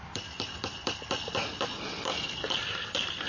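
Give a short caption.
Hand hammer striking about a dozen times at a wooden fence post to fix barbed wire, each blow with a short metallic ring.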